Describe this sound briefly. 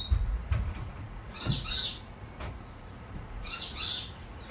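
Battery metal connector nailer (HiKOKI NR3665DA) firing nails through a steel hurricane tie into timber.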